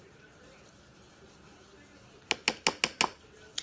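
Table knife tapping and clinking against a dish while tuna salad is scooped for sandwiches: a quick run of about six sharp clicks about two and a half seconds in, then one more near the end.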